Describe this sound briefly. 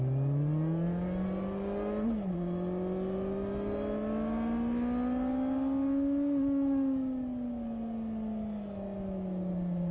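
Yamaha FZS1000 Fazer's inline-four engine under way.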